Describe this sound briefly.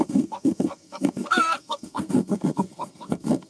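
Chickens clucking in a rapid, busy chatter, with a few short high calls.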